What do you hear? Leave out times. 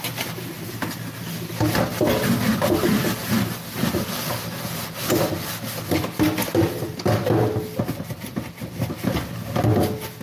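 Plastic bowls and colanders being handled, knocked together and scrubbed with a sponge in a stainless steel sink: irregular knocks, clatter and rubbing.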